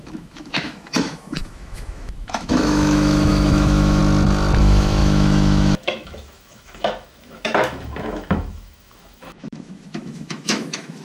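A coffee machine's pump runs with a steady, loud hum for about three seconds while brewing into a mug, with scattered clicks and knocks of handling the machine and cup before and after it.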